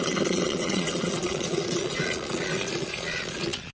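A steady stream of water pouring into a black iron kadai of chopped raw lung, filling it so the pieces can be boiled and drained. The splashing is even and cuts off abruptly near the end.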